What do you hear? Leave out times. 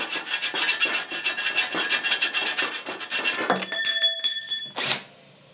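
A hacksaw cutting through metal electrical conduit with quick back-and-forth strokes.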